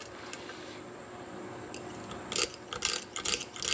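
Lock pick raking the wafers of a small stainless Knog padlock, with light tension on the keyway: a quick run of scratchy metal clicks begins a little past halfway, after a quieter start with a couple of faint clicks.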